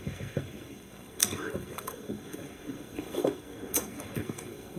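Close-up chewing of crispy chicken salad: soft, wet mouth sounds with a few sharp crunchy clicks scattered through.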